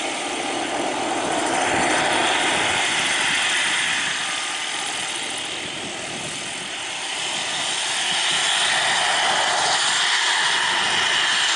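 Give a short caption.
Radio-controlled scale Kamov Ka-32 helicopter with coaxial rotors, running in a low hover and settling onto the tarmac. The steady rotor and motor noise swells louder and softer as the model moves.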